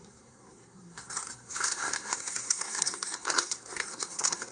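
Small model rocket kit parts being handled: from about a second in, a quick run of light clicks, taps and crinkly rustling.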